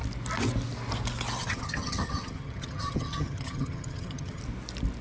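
Metal spoon stirring thick corn-and-vegetable bakwan batter in a stainless steel bowl, with irregular clinks and scrapes of spoon on steel.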